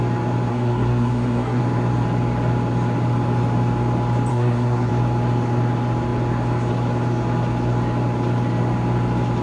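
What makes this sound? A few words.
microwave oven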